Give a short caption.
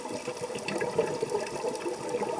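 Underwater bubbling and gurgling from a scuba diver's breathing.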